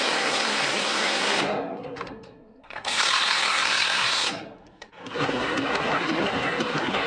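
Two short mechanical whirring runs of about a second and a half each. From about five and a half seconds in comes a long steady run of the old Chevrolet truck's inline-six being cranked over by its starter motor, spark plugs out, spinning freely after being freed from seizure.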